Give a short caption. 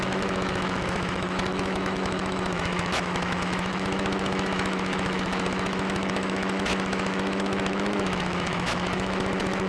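Electric motor and propeller of an FPV drone in flight, heard through its onboard microphone: a steady droning hum over rushing wind noise.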